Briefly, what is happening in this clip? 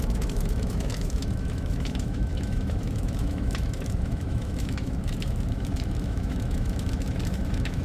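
Fire burning hard in a steam boiler's furnace, seen through the open fire-hole: a steady deep rumble with constant crackling.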